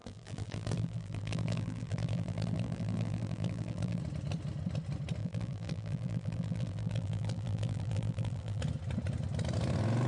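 An engine running with a rapid, uneven clatter. Near the end it revs up in pitch and settles into a steady higher hum.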